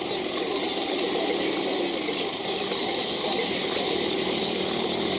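Road traffic with motorcycle and car engines running, over a steady hiss of road and wind noise.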